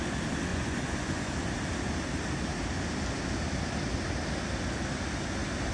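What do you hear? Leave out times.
Rain falling steadily, an even rushing noise that keeps a constant level, heaviest in the low end.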